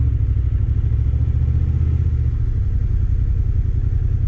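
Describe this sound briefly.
Motorcycle engine running at low speed.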